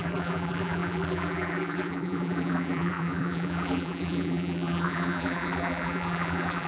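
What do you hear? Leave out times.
A pack of modified race cars lapping a paved oval, their engines swelling and fading in waves as the cars come down the straights and go through the turns.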